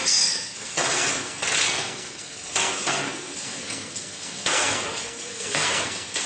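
Steel being struck on a construction site: about six loud metallic clanks at irregular intervals of roughly a second, each ringing out briefly.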